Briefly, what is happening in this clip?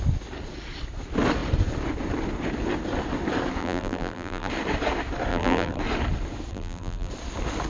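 Wind rushing over the microphone during a fast ski descent, with skis scraping over hard-packed snow in repeated surges.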